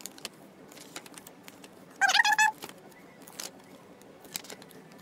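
Paper journal pages being turned and handled: faint rustles and light taps. About one and a half seconds in there is a brief high-pitched wavering tone lasting about half a second, louder than the page sounds.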